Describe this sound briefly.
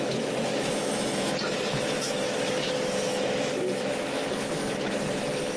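John Deere 2038R tractor's three-cylinder diesel running steady near full throttle, about 2,700 RPM, driving the 270B backhoe's hydraulics, with a few short knocks and scrapes as the bucket digs at a rock.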